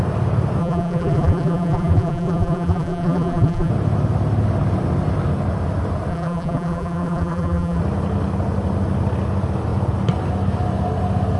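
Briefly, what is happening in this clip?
Steady low outdoor rumble with no clear pitch.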